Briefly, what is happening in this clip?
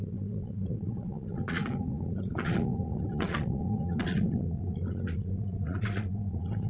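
Kitchen knife slicing a block of tempeh into thin slices on a wooden cutting board.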